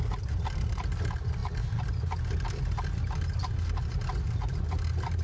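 A buggy horse's hooves clip-clopping in a steady trot, about three to four hoofbeats a second, over a loud, steady low rumble.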